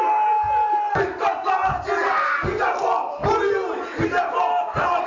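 Group of Māori men performing a haka: loud shouted chanting in unison, opening with one long held call, punctuated by repeated thumps of stamping and slapping.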